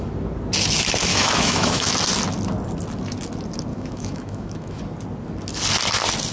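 Plastic sack of dry cat food crinkling as it is handled, in two bursts: one of about two seconds starting just over half a second in, and a shorter one near the end.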